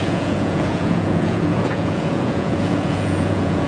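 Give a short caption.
Diesel engine of a long-reach demolition excavator running steadily while it pulls down a concrete building, with rubble crumbling and falling.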